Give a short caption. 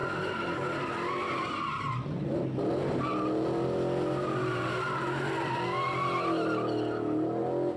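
V8 Holden Commodore doing a burnout: the engine is held at high revs while the spinning rear tyres squeal against the pad.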